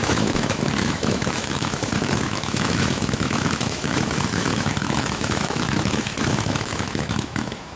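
Low-noise ground fountain firework spraying sparks with a dense hiss and rapid crackle, cutting off abruptly about seven and a half seconds in.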